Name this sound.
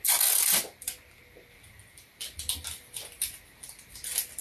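wrapping paper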